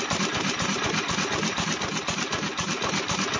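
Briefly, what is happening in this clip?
A BEST single-cylinder stationary kerosene engine (Sekiya Nōki, Matsuyama) running steadily, firing in a quick, even rhythm.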